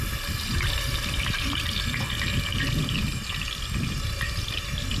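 Hot oil sizzling in a frying pan around battered pike fillets: a steady hiss with many small crackles and pops, over a low rumble.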